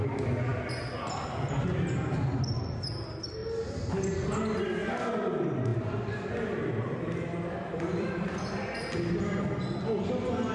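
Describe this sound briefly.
A basketball bouncing on a hardwood gym court during play, with sharp thuds and short high squeaks, under constant voices of players and onlookers echoing in a large hall.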